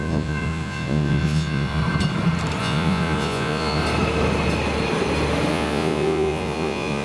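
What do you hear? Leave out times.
Stadler GTW diesel multiple unit passing close by, its diesel engine running and its wheels rolling over the rails.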